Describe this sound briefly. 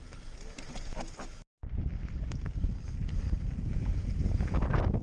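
Mountain bike rolling over a wet, rough dirt trail: tyres on mud and stones with frequent clicks and rattles from the bike, under a steady rumble of wind on the microphone.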